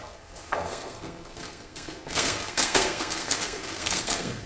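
Drawing instruments being handled on a drawing board: a run of light clicks and rustles, mostly in the second half.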